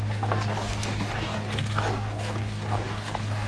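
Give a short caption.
Kayak paddle strokes on choppy open water: paddle blades dipping and water splashing and lapping, over a low steady rumble.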